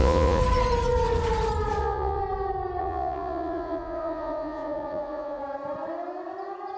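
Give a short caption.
Siren wail.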